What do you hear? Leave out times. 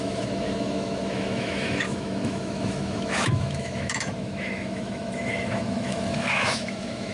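A ring spanner clinking and knocking on a rusted, seized front brake caliper bolt: a scattering of sharp metal knocks over a steady low hum.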